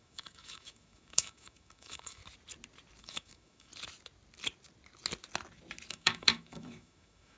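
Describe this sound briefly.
Hands working sticky slime, peeling and pressing it, with foam beads mixed in: many small sharp crackles and clicks, and a few softer squishes.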